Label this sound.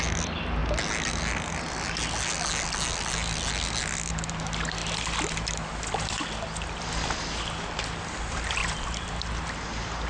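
stream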